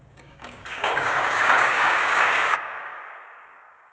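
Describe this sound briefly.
The last note of the ensemble's strings dies away.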